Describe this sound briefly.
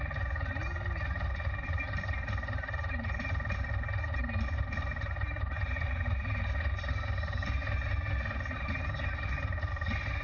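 Side-by-side UTV engine idling, heard from inside the cab: a steady low rumble with a constant whine above it, unchanging throughout.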